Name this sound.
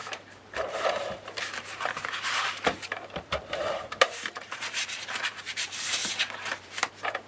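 tape gun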